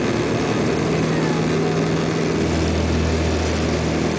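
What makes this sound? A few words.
turboprop engine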